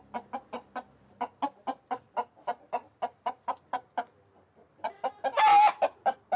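Domestic hens clucking: a steady run of short clucks, about five a second, with a brief pause past the middle and one louder, longer squawk near the end.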